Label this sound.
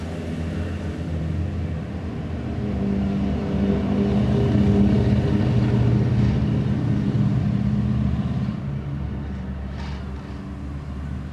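electric train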